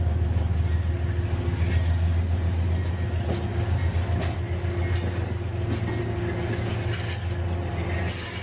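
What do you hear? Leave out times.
Amtrak passenger cars rolling past close by: a steady heavy low rumble of wheels on rail, with several short bursts of high-pitched wheel squeal.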